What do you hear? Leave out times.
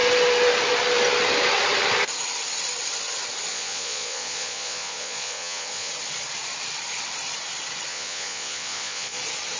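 Horizontal band sawmill cutting through a large ironwood log.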